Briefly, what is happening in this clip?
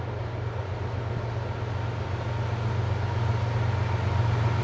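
CSX freight train passing close by: the lead diesel locomotive's engine hum grows steadily louder as it approaches.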